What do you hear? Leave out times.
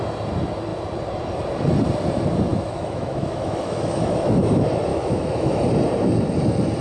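Boeing 747-400F four-engine jet airliner on its landing roll, its engines running with a loud, steady roar.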